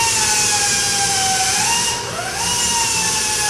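A steady high whine like a small electric motor running, wavering slowly in pitch; about halfway through it briefly drops in level and then glides back up in pitch.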